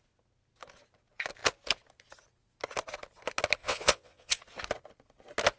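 A scatter of short, sharp clicks and ticks at an uneven pace, pausing briefly about two seconds in and stopping just before the end.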